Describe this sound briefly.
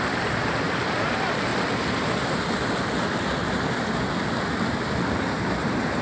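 Small waterfall in a rocky stream, water rushing and splashing steadily over the rocks.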